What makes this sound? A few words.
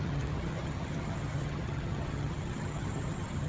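insects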